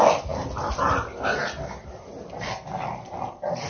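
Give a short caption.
Pug's play growling, nearly unbroken and rising and falling in loudness, during a tug-of-war with a larger dog over a rope toy.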